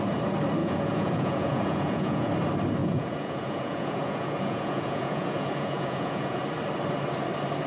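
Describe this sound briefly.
Steady road and engine noise inside the cabin of a car driving at highway speed.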